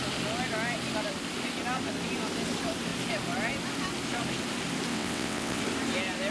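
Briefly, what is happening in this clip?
Steady rush of water pouring over a surf-simulator wave machine, with indistinct voices in the background.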